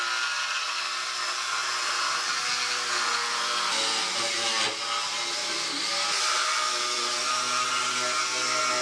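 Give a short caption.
Makita jigsaw cutting a curved line through a pallet-wood board, the motor running steadily as the blade saws through the wood.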